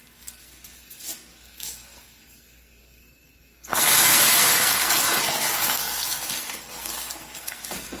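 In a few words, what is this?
caramel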